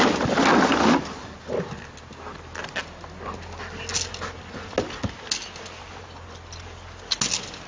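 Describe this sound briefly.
Belgian Malinois in an object-guard exercise going at a decoy in a bite suit.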